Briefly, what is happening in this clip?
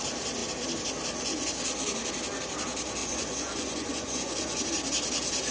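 Red felt-tip marker scratching on paper in rapid back-and-forth strokes, colouring in a drawing.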